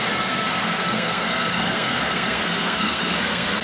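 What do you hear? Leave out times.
Neato XV-21 robot vacuum running across a hardwood floor with a steady whirring noise.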